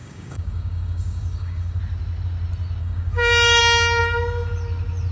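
A steady low rumble, then a train horn sounding one long single-pitched blast of about two seconds, starting a little past halfway.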